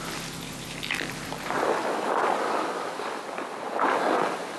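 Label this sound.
footsteps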